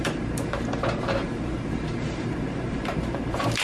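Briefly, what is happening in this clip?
Slime being poked, squeezed and stretched by hand, giving an irregular string of sharp clicks and pops.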